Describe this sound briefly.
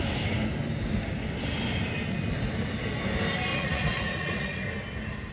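A freight train's empty intermodal cars rolling past on the rails.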